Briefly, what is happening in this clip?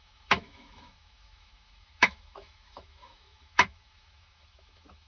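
Kitchen knife knocking on a wooden cutting board.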